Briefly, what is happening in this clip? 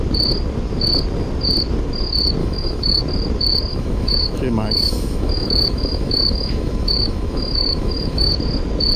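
Cricket chirping.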